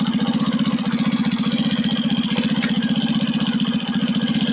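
Motorcycle engine idling steadily with a fast, even putter.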